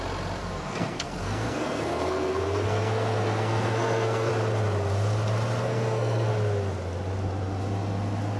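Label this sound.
SUV engine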